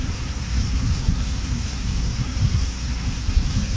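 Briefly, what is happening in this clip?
Steady background hiss with a low constant hum, under irregular soft low rumbles and rustles as a baby moves over a cloth bed sheet.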